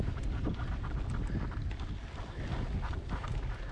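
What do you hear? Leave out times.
Mountain bike riding over a dirt trail: wind buffeting the microphone as a steady low rumble, with constant small clicks and knocks from the bike rattling over the ground.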